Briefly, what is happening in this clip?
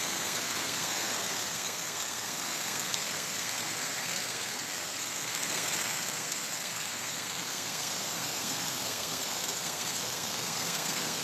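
Heavy rain falling in a steady downpour on concrete paving, leaves and a sheet roof, with runoff pouring off the roof's edge.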